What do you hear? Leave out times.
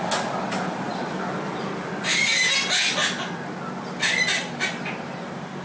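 Quaker (monk) parakeet calling.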